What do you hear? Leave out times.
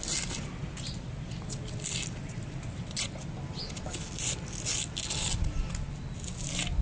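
A small knife peeling and cutting red onions by hand: irregular short scrapes and crackles of papery onion skin under the blade.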